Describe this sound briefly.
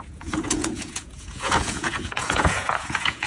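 Hands handling a paper colour chart and small plastic bags of diamond-painting drills.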